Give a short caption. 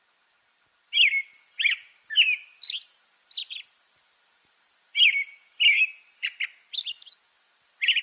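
American robin singing: repeated groups of three to five clear, whistled caroling notes ("cheerio, cheerily, cheery-up") with short pauses between the groups, mixed with thin, very high "hisselly" notes.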